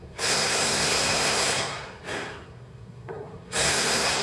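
Cordless drill with a countersink bit chamfering a screw hole in a half-inch MDF base, widening it so the screw head fits. It runs in two short bursts: one of over a second about half a second in, and a shorter one near the end.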